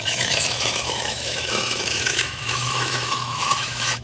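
Steel half-inch bullnose edging trowel scraping continuously along the edge of wet, freshly poured concrete, worked back and forth between the concrete and the bender board form to round a beveled edge.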